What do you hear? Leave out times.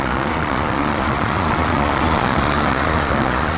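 Steady outdoor city street noise: a constant low rumble and hiss of road traffic, with no single vehicle standing out.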